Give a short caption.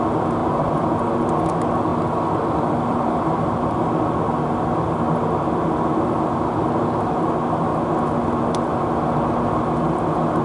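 A steady mechanical drone made of several held tones over a hiss, with a few faint ticks.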